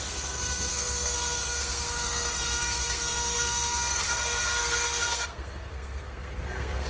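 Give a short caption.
Belt-driven circular sawmill powered by a Case steam engine, running with a steady low rumble.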